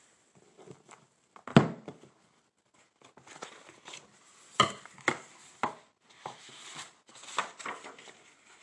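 Paper pages of a paperback picture book being handled and turned: rustling, with several short flaps and taps, the loudest about one and a half seconds in.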